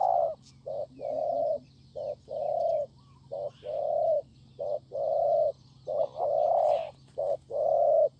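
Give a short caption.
Spotted dove cooing.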